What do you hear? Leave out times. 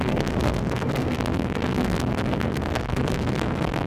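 Suzuki C1800R's V-twin engine running at a steady cruise, heard from on the bike, with heavy wind noise on the microphone.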